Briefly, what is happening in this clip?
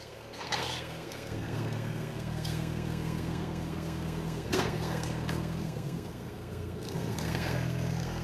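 A hydraulic excavator's diesel engine running steadily, its pitch shifting as the hydraulics take load. Over it, concrete rubble cracks, crunches and falls in scattered clatters.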